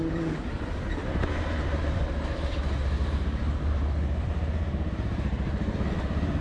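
Motorbike running under way: a steady low engine rumble mixed with wind and road noise on a helmet-mounted microphone, the rumble growing stronger about one and a half seconds in.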